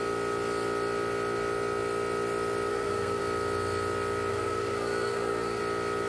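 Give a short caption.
Old two-stroke chainsaw engine running steadily at a constant speed. The owner suspects an air leak, or that the saw is not yet fully pressurized with fuel.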